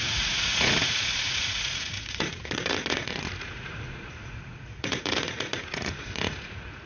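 Fireworks display: a steady rush of noise at first, then quick runs of sharp bangs from bursting shells about two seconds in and again from about four and a half seconds in.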